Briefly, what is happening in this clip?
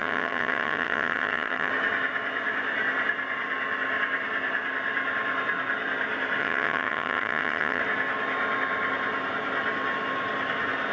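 Model diesel locomotives' DCC sound decoders playing engine sound through small onboard speakers, mixed with the whir of the model motors. It starts as a steady idle of a Class 66 with a held drone.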